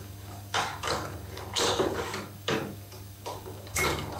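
A handful of light, irregular clicks and taps as pliers work the electric cable connectors off a pressure washer's induction motor.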